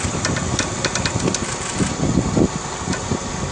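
Engine idling steadily, with a quick run of light clicks between a half and one and a half seconds in.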